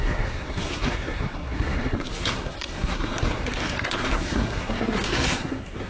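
Mountain bike riding a dirt singletrack: tyres rolling over dirt and roots, with knocks and rattles from the bike over bumps and wind on the microphone. There is a louder hissing stretch about five seconds in.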